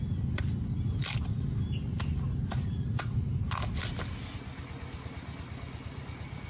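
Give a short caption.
A machete chopping into a young bamboo shoot at its base.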